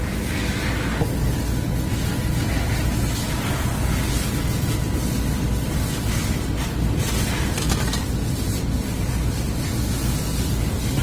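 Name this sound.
hiss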